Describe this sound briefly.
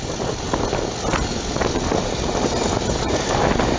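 Class 37 diesel locomotive's English Electric engine droning steadily as it hauls the train, heard from a coach window over rushing air and wheel noise on the track, with scattered short clicks.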